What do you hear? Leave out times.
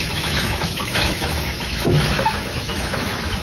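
Tap water running into a kitchen sink during dishwashing, faint and steady.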